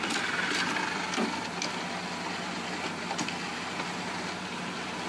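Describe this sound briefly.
Five-disc CD changer mechanism of an RCA RS2664 compact stereo.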